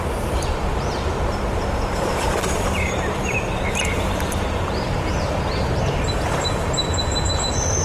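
Outdoor ambience: a steady low background hiss with birds calling, a run of short chirps in the middle and thin, high, held whistles near the end.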